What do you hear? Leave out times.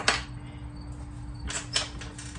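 Irregular sharp clicks and knocks of wire connectors and cables being handled and plugged in on a battery pack rack.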